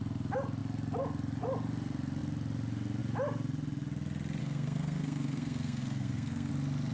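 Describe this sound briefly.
ATV engine running steadily throughout. Over it a dog barks in short runs of sharp single barks.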